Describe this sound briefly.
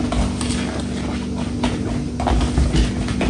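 Whisk beating a thin flour-and-milk batter in a plastic bowl: rapid, irregular clicking and tapping of the whisk against the bowl, over a low steady hum.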